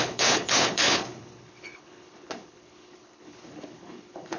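Hammer striking a steel pin punch four times in quick succession, about three blows a second, driving a pin out of a revolver frame. Each blow is a sharp metal-on-metal knock. A single lighter knock comes about two and a half seconds in, and a few faint taps near the end.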